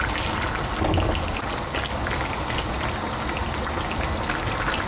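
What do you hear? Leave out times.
Pan of vegetables in tomato sauce simmering on the stove, a steady patter of small bubbles crackling.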